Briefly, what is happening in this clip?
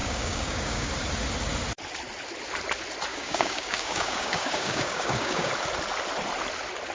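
Falling water from a waterfall.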